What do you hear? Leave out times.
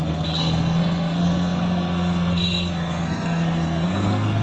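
Lamborghini Aventador's V12 running at low revs, its pitch rising and falling with light throttle as the car moves off.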